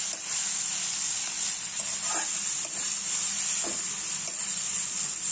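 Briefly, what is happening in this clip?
Fenugreek leaves and tomatoes sizzling steadily in a metal kadhai while a metal spoon stirs and scrapes them against the pan, with scattered light clinks of spoon on pan.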